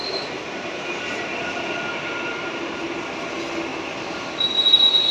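Mumbai suburban electric local train running along the platform with a steady rumble, its wheels giving high-pitched squeals briefly after the start and again near the end.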